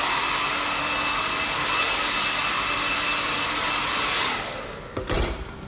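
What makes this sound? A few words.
hair dryer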